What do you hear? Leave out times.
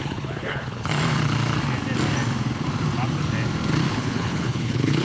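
Dirt bike engine revving and labouring as the bike climbs a muddy, rocky trail section, the revs rising and falling over and over.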